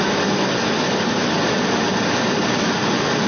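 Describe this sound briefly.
A 16mm film projector running: a steady mechanical clatter with hiss and hum from the film's optical soundtrack.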